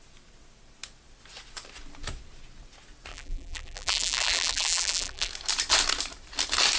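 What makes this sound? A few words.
card pack wrapper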